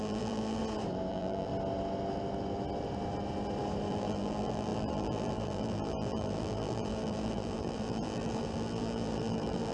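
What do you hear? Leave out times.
Formula Ford 1600 race car's Ford Kent four-cylinder engine heard onboard at racing speed: the pitch climbs steadily through each gear and drops sharply at each change, several times, under heavy wind rush.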